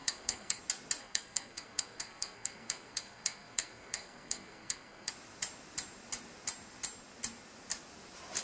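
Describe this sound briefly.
Giant P-R2 rear hub's freehub pawls clicking as the rear wheel coasts down to a stop.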